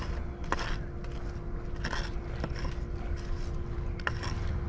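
Small flat hand tool scraped across the sand bedding for pavers, leveling it: a handful of short, separate scrapes over a steady low background noise with a faint hum.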